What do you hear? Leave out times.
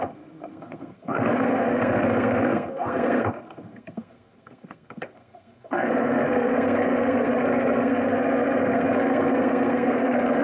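Electric sewing machine stitching in stop-and-start runs.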